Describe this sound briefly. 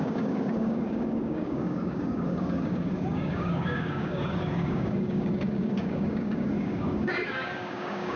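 A B&M wing roller coaster train running along its steel track close by, a loud steady rumble mixed with riders' voices.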